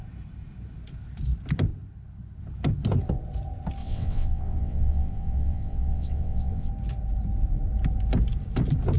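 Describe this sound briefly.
A Honda Fit e:HEV driving with steady road noise and a few scattered clicks.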